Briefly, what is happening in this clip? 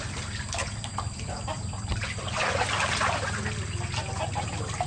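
Water splashing and sloshing in repeated surges as catfish thrash in a shallow concrete tank and a plastic basket scoops them out of the water.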